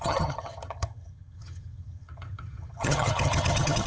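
Enjomor 6cc hit-and-miss model engine being flicked over by hand: a short burst of firing about a quarter second in that dies within a second, then about three seconds in it catches and runs with a rapid, even clatter of firing strokes. It is running a little bit lean, by the owner's judgement.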